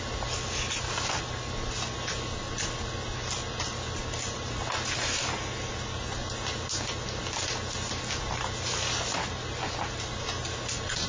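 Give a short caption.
Paper being handled and worked by hand: scattered, irregular crinkles and taps, over a steady low hum.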